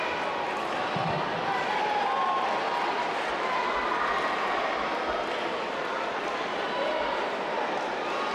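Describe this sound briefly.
Indistinct chatter of many voices in a sports arena, talking over one another.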